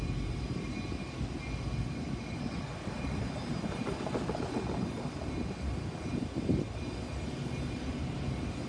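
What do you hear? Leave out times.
Steady low mechanical drone with a constant hum, typical of engines idling or running out of sight.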